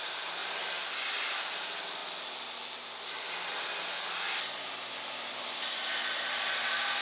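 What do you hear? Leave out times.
Belt grinder grinding a steel machete blade: the abrasive belt hisses steadily against the steel over the low hum of the motor.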